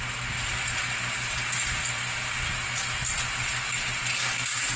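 A steady low hum with light clicks and crinkling sounds, which come more often in the second half.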